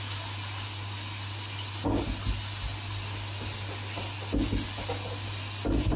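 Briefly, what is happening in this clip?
Several short knocks and bumps of kitchen handling.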